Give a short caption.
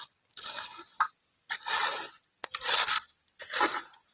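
A wooden stick raking and scraping through ash and burnt charcoal around a clay pot.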